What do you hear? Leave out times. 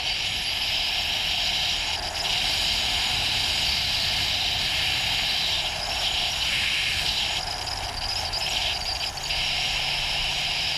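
Ducati GT1000's air-cooled L-twin engine on the move.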